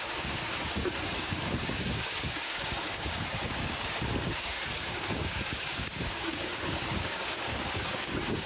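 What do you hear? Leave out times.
Waterfall rushing: a loud, steady, even noise of falling water, with uneven low rumbles of wind buffeting the microphone.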